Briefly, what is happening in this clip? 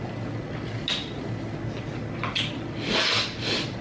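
Sniffing and hard breathing through the mouth from someone whose mouth is burning after spicy noodles, with a few small clicks.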